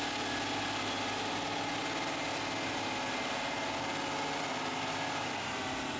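An engine running steadily, holding an even pitch and level, with a low hum under it.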